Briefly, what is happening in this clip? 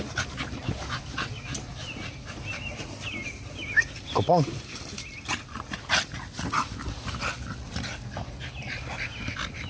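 American Bully dogs panting and snuffling at close range.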